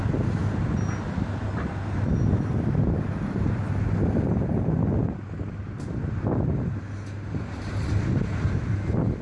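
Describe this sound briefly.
Road traffic passing on the promenade, a continuous rumbling wash of vans and buses that swells and fades.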